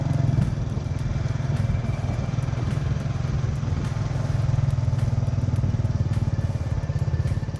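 Small motorcycle engine running steadily under way, with a fast even pulsing and road noise. It drops away near the end.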